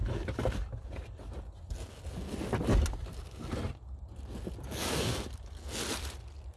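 Hands rummaging through plastic bags and loose car parts: irregular crinkling and scraping, a sharp knock about two and a half seconds in, and two louder bursts of crinkling plastic a little past halfway.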